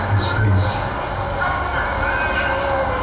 berlin, lychener straße: ausland - the city, the country & me: udo noll performs -surfing the gray line-
udo noll performs -surfing the gray line- during the evening -fields of sound, fields of light- curated by peter cusack
the city, the country & me: february 6, 2015
Berlin, Germany, 6 February 2015, 22:17